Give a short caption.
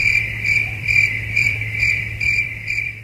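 Cricket chirping.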